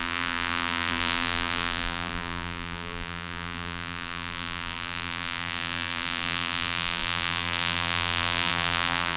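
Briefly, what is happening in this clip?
Two cars passing one after the other, each a swell of tyre hiss that builds and fades.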